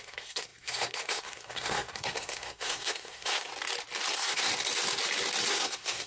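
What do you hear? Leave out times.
Plastic piping bags crinkling as small foam beads are squeezed out of them into a glass dish: a dry, hissing crackle in two long stretches.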